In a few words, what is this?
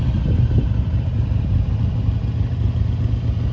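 motorcycle engine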